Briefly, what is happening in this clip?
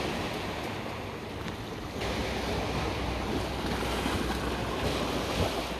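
Surf washing onto a rocky, stony beach, with wind buffeting the microphone.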